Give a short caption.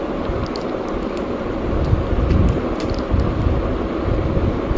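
A few sharp plastic clicks from a MacBook Pro spacebar being pried up at its clips with the edge of a pill blister sheet.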